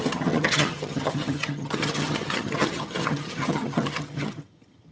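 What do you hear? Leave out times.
Quilted padded divider being pushed into a camera bag and pressed onto its Velcro.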